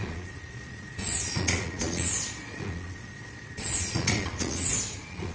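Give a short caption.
Automatic powder packing machine running through its packing cycle.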